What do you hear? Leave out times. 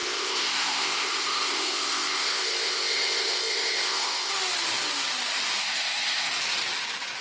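A power drill bores a starter hole through plywood and winds down.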